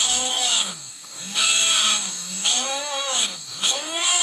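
Homemade brushed DC toy-motor armature spinning on its commutator, with a whining hum that starts abruptly and rises and falls in pitch about four times as the battery-wire contacts on the commutator are shifted, speeding it up and slowing it down. A steady hiss sits above the whine.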